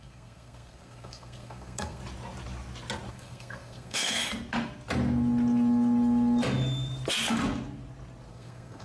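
Miller resistance spot welder running one weld cycle: a short hiss as the electrode arms close on the steel, a steady electrical hum from the welding transformer for about a second and a half while the weld current flows, then another hiss as the arms open.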